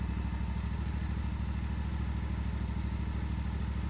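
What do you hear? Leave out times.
Riding lawn mower's engine running steadily.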